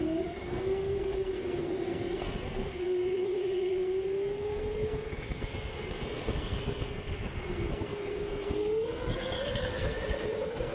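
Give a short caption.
Racing go-kart's motor heard from onboard.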